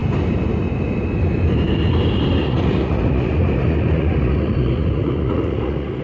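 New York City subway train running on the elevated BMT Jamaica Line: a steady heavy rumble that grows louder about two seconds in and eases near the end, with a faint high whine in the middle.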